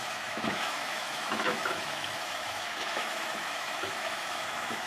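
Chicken pieces sizzling as they fry in hot oil and onion-tomato masala, a steady hiss with a few light knocks.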